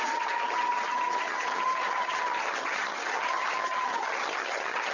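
A congregation applauding, dense steady clapping by many hands, with a high held tone sounding twice over it.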